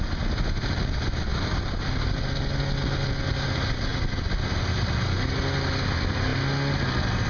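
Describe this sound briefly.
Wind blowing across the microphone: a loud, steady rumble and rush that does not let up.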